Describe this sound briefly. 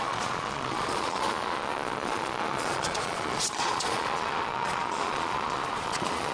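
Tennis ball struck by racquets and bouncing on an indoor hard court during a rally: repeated sharp pops.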